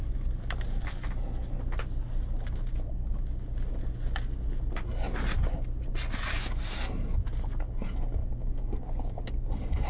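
Close-up chewing of a bite of sausage pizza: soft wet mouth clicks and short scraping rustles, with a low steady hum underneath.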